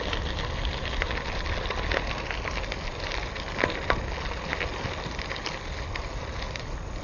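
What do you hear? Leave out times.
Bicycle tyres rolling over a gravel trail: a steady crunch with many small clicks from loose stones under the wheels.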